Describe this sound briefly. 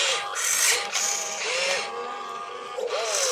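Radio-controlled excavator working: a steady motor whir and mechanical rattle as it digs and swings its boom. Many short rising-and-falling tones sound over it throughout.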